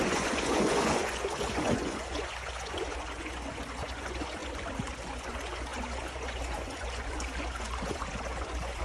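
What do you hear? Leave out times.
Water rushing through a breach in a beaver dam, a steady flow through the gap.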